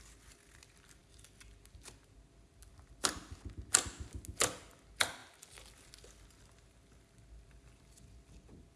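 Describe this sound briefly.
Hands stretching, folding and squeezing slime, making sticky crackling and popping sounds. The crackling comes in three spells.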